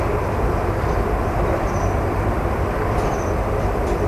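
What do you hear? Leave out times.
Steady low rumble of background ambience.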